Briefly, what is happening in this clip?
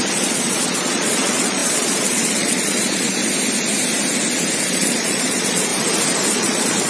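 Waterfall plunging into a rock pool: a loud, steady rush of falling water.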